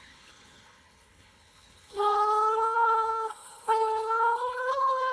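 A boy's unaccompanied voice humming two long, wordless notes, starting about one and a half seconds in after a near-quiet pause.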